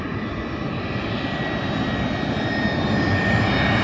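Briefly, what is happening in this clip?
Turbofan engines of a twin-engine jet airliner on final approach, growing steadily louder as the plane closes in.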